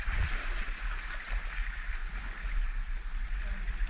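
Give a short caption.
Small waves washing and lapping among shoreline rocks, an even hiss with small splashes and clicks, and a low rumble of wind on the microphone.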